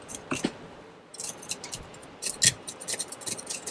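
A knife blade scraping scales off a whole yellowtail snapper: a run of quick, short rasping strokes, few at first, then coming thick and fast from a little over a second in.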